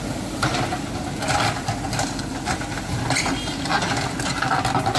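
Backhoe loader's diesel engine running steadily, with scattered sharp knocks as its bucket strikes and breaks up a concrete curb strip.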